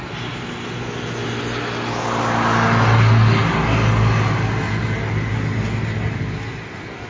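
A motor vehicle passing by: a steady engine hum with tyre noise swells to a peak about two and a half seconds in, then fades away.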